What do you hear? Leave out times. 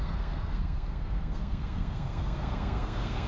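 Street traffic.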